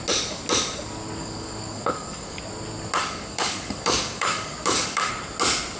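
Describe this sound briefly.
Hammer driving nails into upright wooden planks.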